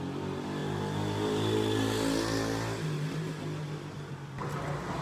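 A motor vehicle's engine running close by on a city street, a steady low hum with traffic noise; about three seconds in the engine note changes to a different pitch.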